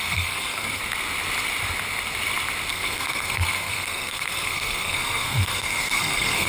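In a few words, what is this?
river rapid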